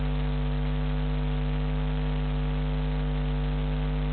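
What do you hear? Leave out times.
Steady electrical mains hum with an even hiss, unchanging throughout: interference picked up in the webcam's audio.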